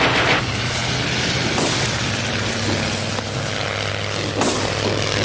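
Propeller aircraft engine droning steadily, with two brief sharp sounds about two seconds and four and a half seconds in.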